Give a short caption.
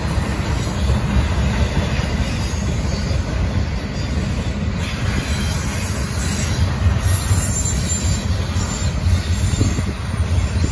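Double-stack intermodal freight train rolling past: a steady low rumble of steel wheels on the rails and the cars running over the track.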